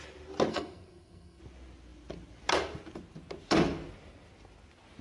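Sharp plastic knocks and clicks of a car's leather-covered interior trim piece being handled: three loud ones, the first under half a second in and two more about a second apart later, with a few fainter taps between.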